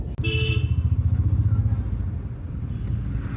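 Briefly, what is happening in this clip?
Steady low rumble of a car driving in town traffic, heard from inside the cabin.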